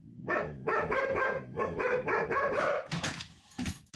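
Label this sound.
dog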